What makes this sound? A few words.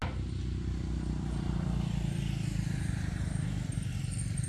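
engine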